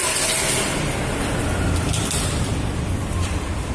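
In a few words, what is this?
water splashing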